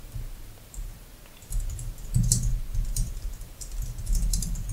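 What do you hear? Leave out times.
Typing on a computer keyboard: irregular quick key clicks.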